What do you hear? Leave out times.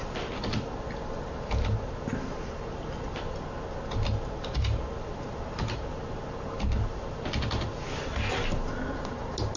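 Computer keyboard keys tapped one at a time, faint and irregular, as an eight-digit number is typed into a password field.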